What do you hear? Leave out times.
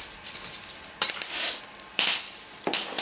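Irregular metal clinks and knocks from a stainless steel samovar being handled and set up, mixed with the snaps and knocks of kindling wood.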